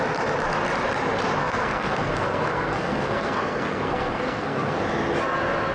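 Spectators clapping steadily, mixed with general crowd noise.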